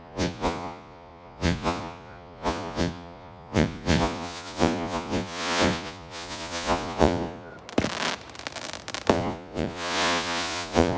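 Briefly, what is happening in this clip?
Chain-fused consumer firework cakes firing in sequence.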